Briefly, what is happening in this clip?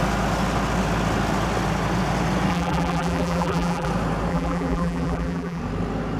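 JCB 3DX backhoe loader's diesel engine running steadily as the machine works soil with its front loader bucket.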